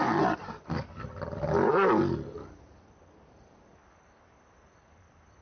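Young lions snarling at each other in a brief scuffle, in two loud outbursts, the second about two seconds in. The young lion's snarling is a defensive, submissive display toward the dominant male. Then it goes quiet.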